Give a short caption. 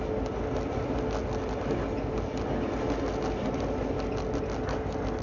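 GM-engined DSB MY diesel locomotive heard from its cab: the two-stroke diesel running steadily with a constant whine, while the train rolls along the rails with light ticks and rattles.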